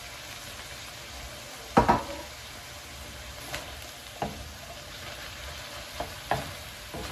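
Mutton mince and chopped onions sizzling in oil on a tawa, stirred, with the stirring utensil knocking against the tawa a few times; the loudest knock comes about two seconds in.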